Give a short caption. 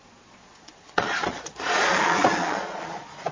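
Canned goods and jars being handled and shifted on pantry shelves.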